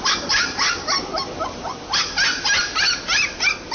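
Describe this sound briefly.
Several young puppies whining and yelping in short, high-pitched cries.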